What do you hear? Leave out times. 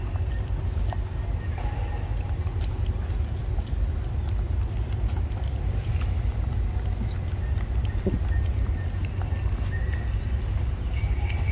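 Steady high-pitched drone of forest insects, over a continuous low rumble, with a few faint scattered clicks.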